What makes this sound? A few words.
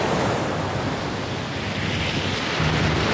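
boat wake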